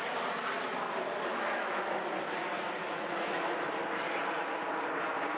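Nine BAE Hawk T1 jet trainers flying in close formation, their Adour turbofan engines making a loud, steady rushing jet noise with a faint hum that slowly falls in pitch.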